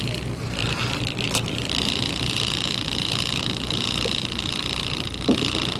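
Fishing boat's engine running steadily, a low hum under a high steady whine that grows stronger about two seconds in. A sharp click about one and a half seconds in and a short knock near the end.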